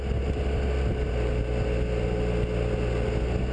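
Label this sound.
scooter engine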